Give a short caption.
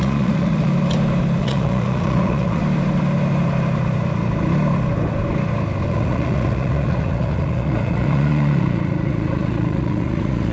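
A 1976 Yamaha RD400's two-stroke twin engine running under way.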